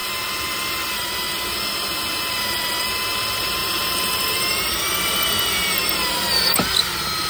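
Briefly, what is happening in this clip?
Boshun 1065BL cordless drill running steadily under load, boring through a rubber flip-flop sole into a concrete brick.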